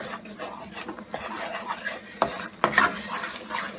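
Wooden spatula stirring a thick spinach sauce in a nonstick sauté pan: irregular soft scraping, with a few sharper clicks of the spatula against the pan about two and a half to three seconds in.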